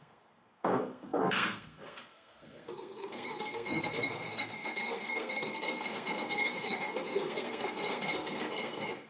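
Two short knocks of a spatula on glass, then a small metal wire whisk stirring dry sugar and cornstarch in a glass bowl: a steady scratchy rattle of the wires against the glass, with a faint ringing, for about six seconds.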